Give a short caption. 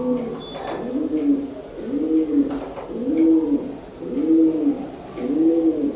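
A pigeon cooing.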